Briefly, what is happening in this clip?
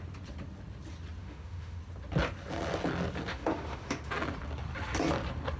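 Handling noises as rubber balloons are fastened to a metal folding chair: a scattering of short knocks, rubs and rustles.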